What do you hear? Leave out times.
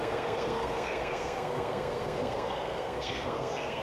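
An E217-series electric commuter train pulling out of the platform. Steady motor tones give way to a rising electric whine as it accelerates, over wheel and rail noise.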